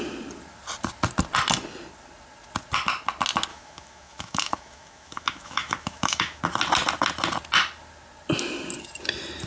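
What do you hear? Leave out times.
Irregular small metallic clicks and taps from an American 5360 padlock's brass lock cylinder being handled with a plug follower, as its pin tumblers are taken out and set down in a sorting tray. The clicks come in short clusters.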